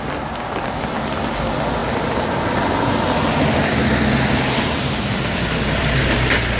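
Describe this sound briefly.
Road traffic on wet asphalt: a car passes close by with a hiss of tyres on the wet road, which swells to a peak and fades.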